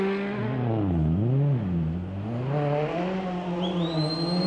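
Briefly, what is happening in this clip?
Rally cars' engines revving hard and dropping off again and again, pitch rising and falling as they brake, change gear and accelerate through corners, one car after another.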